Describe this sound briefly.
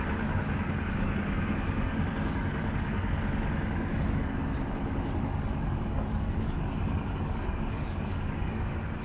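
Outdoor street ambience: a steady hum of road traffic.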